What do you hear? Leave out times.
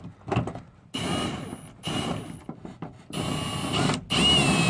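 Power drill whining in two short bursts.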